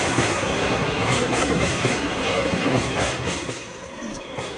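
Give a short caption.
JR Freight DD51 diesel-hydraulic locomotive passing close by, hauling a long string of Taki tank wagons that roll past with their wheels clicking over the rail joints.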